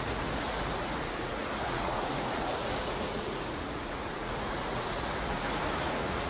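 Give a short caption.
Ocean surf washing onto a beach.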